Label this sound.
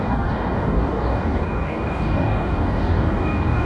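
diesel locomotive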